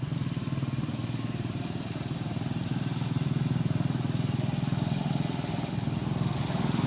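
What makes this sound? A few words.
vehicle engine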